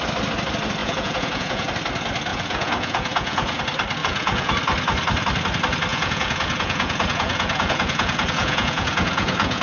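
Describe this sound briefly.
Single-cylinder diesel engine of a homemade three-wheeled công nông farm truck chugging with a rapid, steady firing beat.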